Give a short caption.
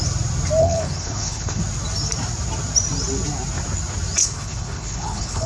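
Outdoor forest ambience: small birds chirping in short rising notes, over a steady high whine and a low rumble.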